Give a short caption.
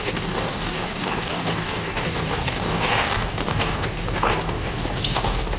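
Thick butter chicken gravy simmering in a pot, bubbling and popping softly, while a wooden spatula stirs through it.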